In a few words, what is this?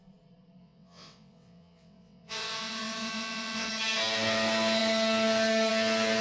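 power tool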